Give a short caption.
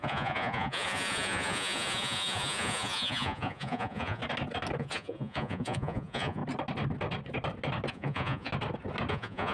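Hand chisel cutting and prying wood out of a lock mortise in the edge of a wooden door: rapid crackling and scraping of the wood.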